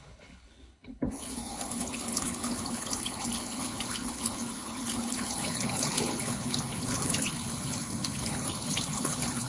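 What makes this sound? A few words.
water tap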